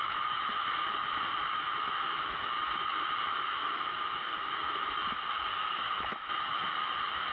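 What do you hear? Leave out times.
Wind rushing over the microphone of a camera on a moving motorcycle, with the bike's road and engine noise underneath.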